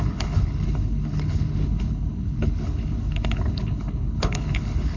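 Plastic fuel-return hose connector on a Volvo 1.6 diesel injector being worked off by hand: small clicks and rattles of the clip, then one sharp click about four and a half seconds in as the connector pops free. A low steady hum runs underneath.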